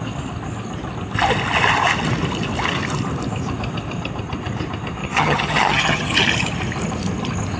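Water splashing and dripping as a person scoops water onto his face with cupped hands while standing in shallow water, in two bursts, about a second in and again about five seconds in, over a steady background hiss.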